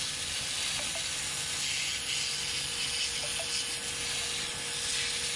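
High-pressure car washer running: a steady hiss of the water jet striking soil, with a steady motor whine held under the spray.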